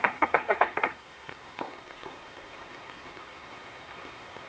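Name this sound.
door knock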